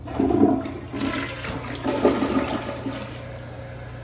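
Delta tank toilet flushing. The water rushes in about a third of a second in, swells again about two seconds in, then eases off, over a steady low hum.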